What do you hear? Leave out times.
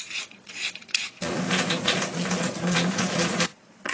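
Kitchen prep: quick scraping strokes of a vegetable peeler on potatoes, a brief loud rush of noise.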